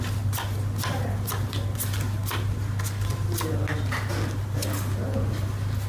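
Playing cards being handled and dealt onto a cloth-covered table: irregular light card clicks and snaps, over a steady low hum.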